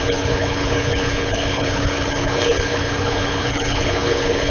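A steady low electrical hum with an even hiss behind it, and one faint tick a little past halfway.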